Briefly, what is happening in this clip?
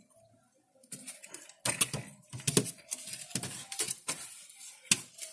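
Bamboo slats and frame knocking and scraping against the cage as a bamboo droppings screen is worked into place under a rabbit cage.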